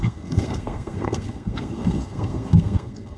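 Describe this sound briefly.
Irregular knocks and clatter as red fish and crushed ice are handled in a boat's fish hold and against the hull.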